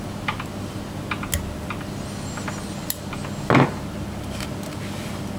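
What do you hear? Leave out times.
Scattered small clicks and taps of fly-tying tools being handled at the vise, including scissors trimming the tying thread.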